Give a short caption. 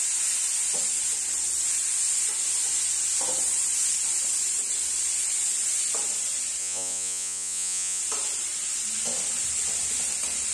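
Chopped vegetables sizzling steadily as they stir-fry in hot oil in a steel kadhai. A steel spatula scrapes and knocks against the pan several times.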